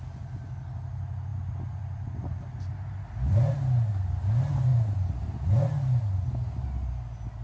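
Mercedes-Benz CL550's V8, fitted with one-chamber mufflers and no resonator, running low as the car creeps up and idles. About three and a half, four and a half and five and a half seconds in it is blipped three times, the pitch rising and falling each time.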